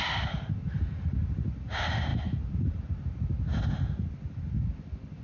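A man breathing audibly close to the phone microphone: four short, breathy exhalations about two seconds apart, with no voice in them. Under them runs a steady low rumble of wind on the microphone.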